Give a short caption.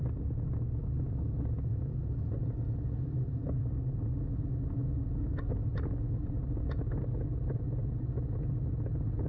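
Steady low rumble of a car being driven on the road, from engine and tyres.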